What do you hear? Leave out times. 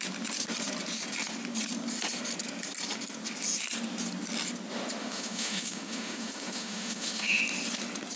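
A sheet of squared exercise paper being folded and creased by hand: intermittent rustling and crinkling with many short, crisp clicks as folds are pressed down.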